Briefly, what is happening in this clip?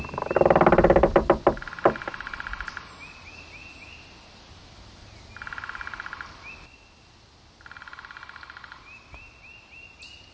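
Birds chirping in short, evenly repeated calls.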